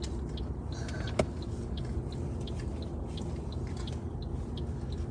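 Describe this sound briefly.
Steady low road and engine noise inside a moving car.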